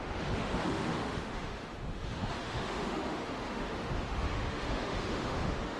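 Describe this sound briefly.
Surf breaking and washing up on a sandy beach in repeated surges.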